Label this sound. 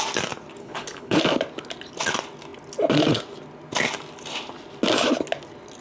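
macaroni crunching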